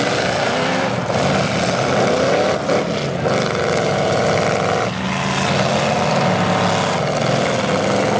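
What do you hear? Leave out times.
Several demolition derby cars' engines revving hard together, with now and then the bang of car bodies crashing into one another.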